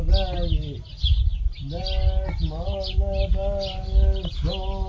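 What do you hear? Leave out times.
Livestock bleating in several long, drawn-out calls that bend in pitch at their ends, with small birds chirping rapidly throughout.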